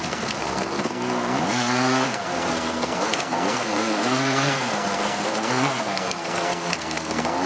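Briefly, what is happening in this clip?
Four-wheeler (ATV) engine being ridden hard, its revs rising and falling again and again with the throttle, over a steady rushing noise.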